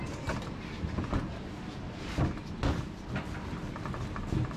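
Scattered sharp knocks and clatter on a stainless-steel worktable as dough is dusted with flour and rolled out with a wooden rolling pin, the two loudest a little under half a second apart past the middle, over steady background noise.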